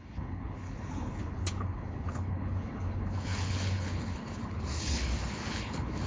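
Hand tool work on a truck's oil pan drain plug: a single sharp click about one and a half seconds in as the wrench goes on, then rubbing and scraping of hand and tool, over a steady low rumble.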